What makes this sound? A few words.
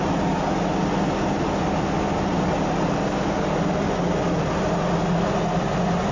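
excavator engine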